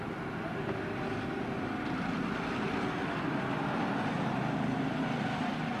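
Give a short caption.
Small go-kart engines running continuously as karts lap the track.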